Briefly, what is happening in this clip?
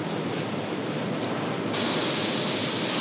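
Steady, dense industrial noise of a steel rolling mill at work.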